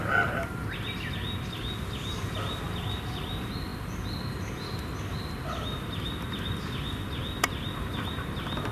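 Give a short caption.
Domestic waterfowl calling.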